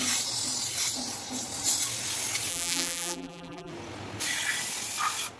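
Aerosol cleaner spray can hissing onto a removed EGR valve assembly to clear a suspected blockage behind a P0401 code. It comes in two bursts: a long one of about three seconds, then after a pause a shorter one of about a second. A sharp click follows near the end.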